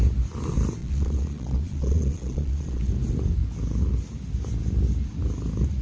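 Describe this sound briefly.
Cat purring steadily while being stroked under the chin.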